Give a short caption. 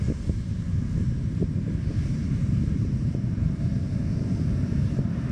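Jet airliner engines running on the airfield: a steady, mostly low-pitched noise that carries on throughout.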